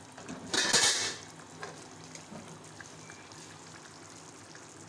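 A metal spoon scraping and stirring in a metal pot of chickpea curry, with one loud scrape about a second in and a few light clinks after it, over a quiet steady background.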